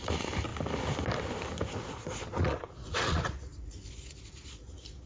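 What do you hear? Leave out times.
Hands crushing pressed baking soda blocks, which crunch and crumble in irregular sharp crackles, with short pauses between squeezes.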